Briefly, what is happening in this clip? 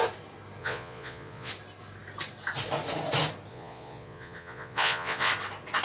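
Kitchen handling clatter: a scattered run of knocks and clunks.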